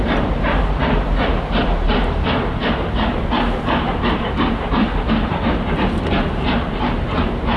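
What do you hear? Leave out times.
GWR Castle class 4-6-0 No. 7029 'Clun Castle' working hard under steam.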